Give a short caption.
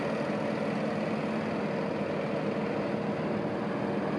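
Fendt 820 Vario tractor's six-cylinder diesel engine idling steadily.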